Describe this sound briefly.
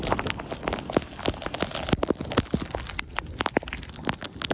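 Hurricane wind buffeting the microphone, with frequent sharp crackling hits over the surf washing up the beach.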